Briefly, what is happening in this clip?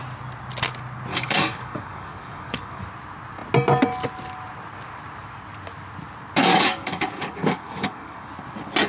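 Camp cookware and utensils being lifted out of a wooden gear box and set down: scattered clinks and clatters of metal pots, pans and tools.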